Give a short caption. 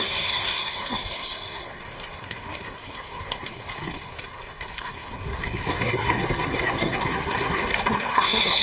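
Scuba diver breathing through a regulator underwater.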